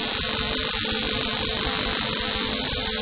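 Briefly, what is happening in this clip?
Jet airliner engines at takeoff power during the takeoff roll: a steady noise with a high whine, growing slowly louder as the aircraft comes closer.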